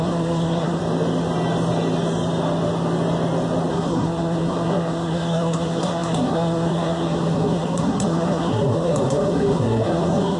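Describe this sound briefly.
Steady room noise with a constant low electrical hum and a few faint clicks.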